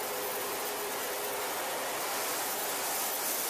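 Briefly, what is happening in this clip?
Jet aircraft in flight heard from on board: a steady, even rush of engine and airflow noise.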